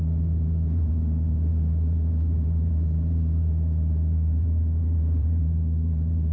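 Steady drone of a Bombardier Dash 8 Q200's turboprop engine and propeller, heard from inside the cabin beside the wing: a deep, even hum with a strong low tone.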